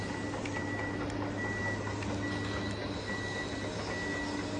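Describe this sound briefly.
Toy RC crawler excavator driving.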